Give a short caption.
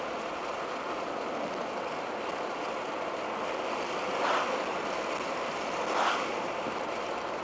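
Steady in-cabin drone of a 1987 Dodge Daytona Shelby Z cruising at part throttle: its 2.2 L Turbo II four-cylinder engine humming under tyre and wind noise.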